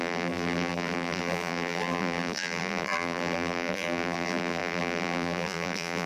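Stainless steel ladle, pots and plates clinking while food is being served. There are three sharp clinks around the middle and a couple of fainter ones near the end, over a steady low hum.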